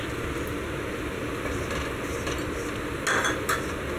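Metal spatula stirring and knocking in a kadhai of melting ghee, with a sharp metal clatter about three seconds in and a lighter one just after.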